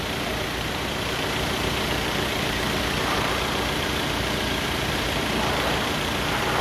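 Forklift engine running steadily at idle, an even low hum with no sharp knocks.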